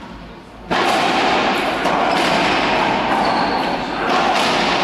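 Racquetball rally: a string of sharp cracks from the racquet striking the ball and the ball hitting the court walls, starting suddenly about a second in, each crack echoing loudly in the enclosed court.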